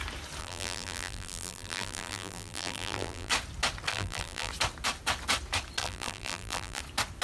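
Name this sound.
clicking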